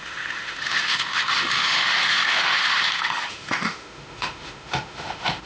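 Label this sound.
pouring chickpeas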